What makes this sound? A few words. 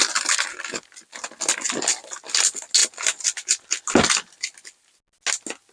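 bonsai soil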